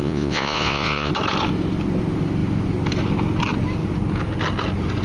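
Short bursts of scraping and rustling as a sheepshead is handled in a landing net, the loudest about half a second in and smaller ones spread through the rest, over a steady low hum.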